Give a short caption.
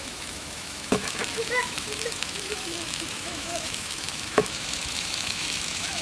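Halved boiled eggs frying in oil on a flat tawa.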